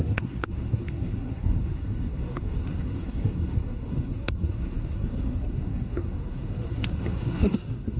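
Wind buffeting the microphone as a low, uneven rumble, with a few scattered sharp clicks and taps.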